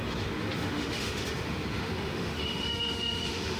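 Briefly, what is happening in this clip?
A 2007 New Flyer D40LF transit bus's Cummins ISM diesel engine running low, heard from inside the bus.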